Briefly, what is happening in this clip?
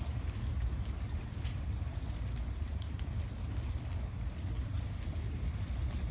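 Evening insect chorus: a steady, high-pitched shrill trill that runs on without a break, over a low rumble.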